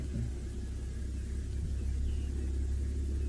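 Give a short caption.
Safari game-drive vehicle's engine idling: a steady low rumble.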